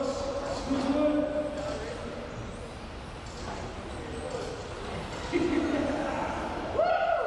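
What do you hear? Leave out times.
A race announcer's voice over a PA, echoing in a gymnasium, with electric RC touring cars running on the track underneath.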